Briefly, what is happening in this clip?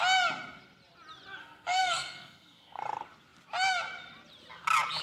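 Caged game bird calling.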